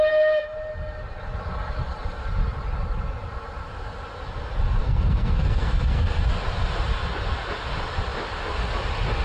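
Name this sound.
steam locomotive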